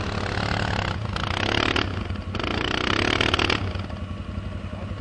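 Quad bike (ATV) engine revving hard in three bursts of about a second each as it climbs a snowy bank, over the steady low idle of another ATV close by. The revving stops a little before four seconds in.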